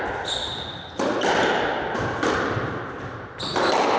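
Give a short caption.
Squash rally.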